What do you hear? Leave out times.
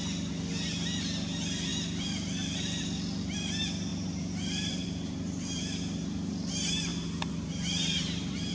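A steady low hum.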